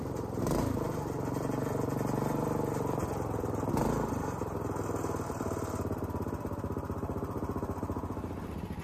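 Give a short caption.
Predator 420 single-cylinder four-stroke engine of a lifted golf cart running through a new rear exhaust, revving up and down as it drives. It grows louder and fainter as it moves near and away.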